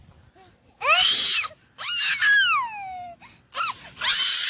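A toddler squealing in three loud, very high-pitched shrieks: one about a second in that rises and falls, a longer one about two seconds in that slides down in pitch, and a harsher, raspier one starting near the end.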